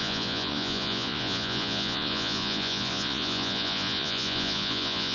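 Chicken pieces sizzling gently in an aluminium pot over a low gas flame, a steady even hiss with a low hum underneath.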